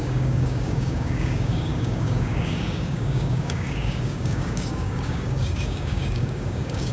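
A bird calling three times, about a second and a half apart, over a steady low hum, with a few light clicks near the middle and again near the end.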